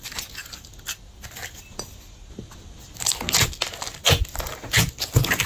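Hands pressing and kneading glossy slime studded with sprinkles and confetti. It makes sticky crackling and popping, with a few louder pops between about three and five seconds in.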